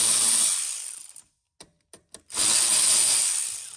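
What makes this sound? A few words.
power tool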